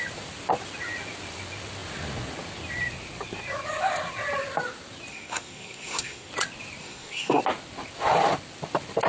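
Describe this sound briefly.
Chickens clucking now and then, with scattered light taps and knocks of wooden pieces being handled.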